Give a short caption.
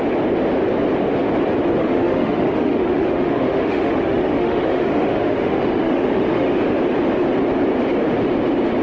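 Steam-hauled passenger train behind Reading & Northern locomotive 425 running through a tunnel, a loud, steady rumble that does not let up.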